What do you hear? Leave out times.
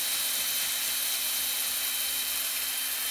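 Cordless drill clamped in a bench vise, spinning a sanding drum.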